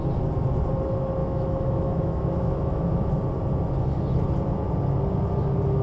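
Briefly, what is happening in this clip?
2007 MAN Lion's City NL 283 city bus under way: a steady diesel engine drone with the whine of its ZF automatic gearbox, several thin tones drifting gently up and down with road speed.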